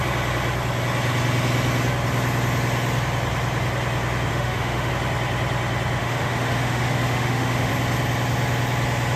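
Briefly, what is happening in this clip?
Detroit Diesel Series 60 inline-six diesel of a fire-service tower ladder truck running steadily at idle, a constant low drone, while its hydraulic front stabilizer jacks lower to the ground.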